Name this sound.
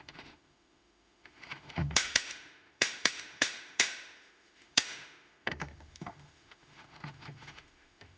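shotgun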